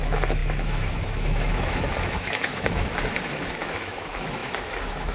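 Wind rushing over the microphone above a low rumble from an open safari jeep, with a few faint clicks.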